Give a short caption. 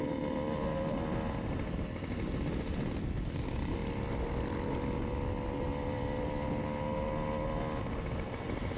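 Trail motorcycle engine running while riding along, its pitch rising and easing with the throttle in long stretches over a steady low rumble.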